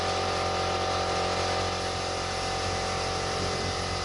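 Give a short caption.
Air-fed paint spray gun hissing as it sprays paint onto a motorcycle exhaust muffler, with an air compressor running steadily underneath.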